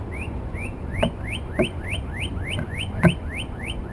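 Northern cardinal singing a long run of rising whistled notes, about four a second, quickening about a second in. A few sharp taps sound on the wooden platform feeder, the loudest about three seconds in.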